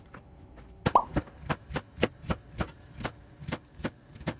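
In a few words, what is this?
tap, cleaver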